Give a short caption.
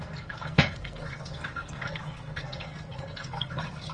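Room tone.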